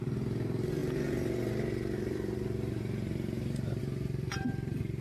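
A small engine running steadily at idle close by. About four and a half seconds in there is a single sharp click, like a utensil tapping a bowl.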